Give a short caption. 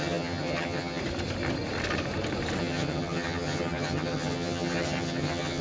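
Car driving on an unpaved gravel road, heard from inside the cabin: a steady low rumble of engine and tyres with frequent short clicks and knocks from the rough surface.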